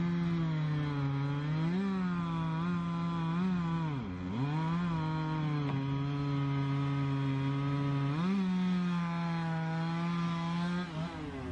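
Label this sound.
chainsaw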